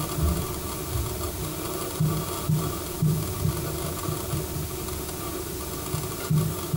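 Soft low thuds at irregular intervals, several in quick groups, over a faint steady hum.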